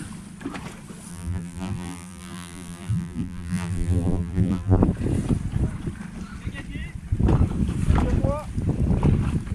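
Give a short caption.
Wind gusting over the microphone on a small boat out on choppy sea water, a gusty low rumble that swells and drops, with water splashing around the hull and faint voices now and then.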